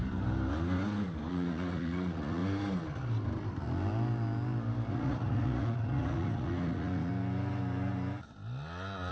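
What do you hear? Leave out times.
Single-cylinder two-stroke engine of a Yamaha Blaster quad running under load on a snowy track, heard close from the rider's seat. Its pitch rises and falls over and over as the throttle is worked.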